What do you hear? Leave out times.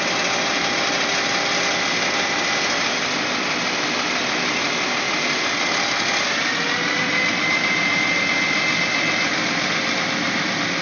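Crane truck's engine running steadily to power the truck-mounted knuckle-boom crane as it lifts a load.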